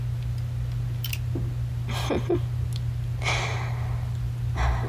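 A woman's breathy sigh close to the microphone, preceded by two quick clicks about two seconds in, with a fainter breath near the end. A steady low electrical hum runs underneath.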